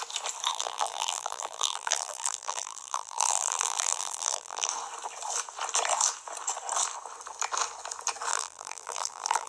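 Chewing and biting cheese pizza, with crunching crust and many small irregular wet clicks.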